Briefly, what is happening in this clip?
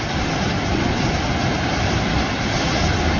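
Surf washing around coastal rocks, with wind rumbling on the microphone.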